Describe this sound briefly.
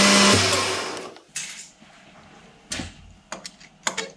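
Metal lathe switched on and running steadily, a strong motor hum with a whine over it, while a 3/8-inch three-flute end mill is fed into the spinning piston blank.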